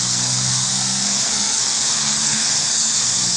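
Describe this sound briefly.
Steady, high-pitched drone of an insect chorus.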